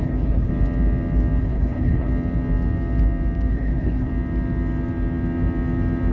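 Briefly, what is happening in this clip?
Airbus A321 jet engines at takeoff thrust, heard inside the cabin over the wing: a steady loud rumble with several held whining tones from the engines, during the takeoff roll.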